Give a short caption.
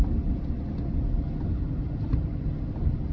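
Steady low rumble of vehicles driving on a snow-packed highway.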